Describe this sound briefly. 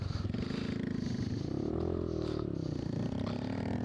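Small motorcycle engine running while riding a sandy dirt trail, its pitch rising and falling with the throttle.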